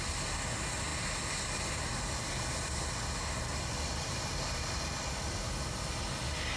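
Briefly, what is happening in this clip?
Hot-air rework station blowing a steady hiss of hot air, with a low rumble underneath, onto a MacBook Pro logic board to desolder corroded chips.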